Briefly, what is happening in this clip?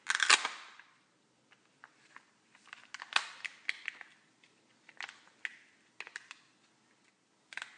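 Kinder Joy egg packaging being unwrapped by hand: the plastic wrapper and the sealing film of the chocolate tray crinkling and tearing, with small clicks from the plastic egg halves. It comes in irregular bursts.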